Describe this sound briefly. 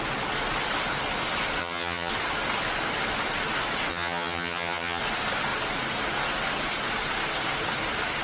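Steady rain falling, an even, unbroken hiss of drops with no let-up.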